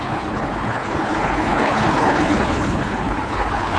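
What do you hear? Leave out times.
Ford Mustang driving slowly past at close range.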